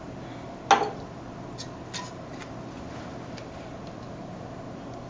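Handling noises of hard objects on a lab bench: one sharp knock about half a second in, then a few faint light clicks and taps.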